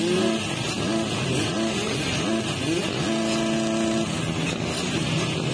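Several motocross bikes revving on the starting line, their throttles blipped up and down so that the engine notes rise and fall over one another; about halfway through, one engine is held at steady revs for roughly a second.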